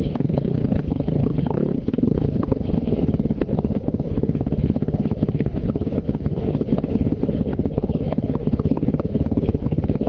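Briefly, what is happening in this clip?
Honda CRF450R dirt bike's single-cylinder four-stroke engine running under load, heard from a helmet-mounted camera.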